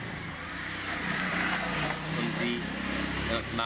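Steady outdoor background noise, an even hiss with no clear single source, with faint voices coming in during the second half.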